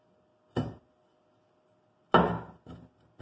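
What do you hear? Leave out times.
A steel C-channel being fitted by hand into a milled groove in a plywood table: about a dozen irregular knocks and taps of metal against wood.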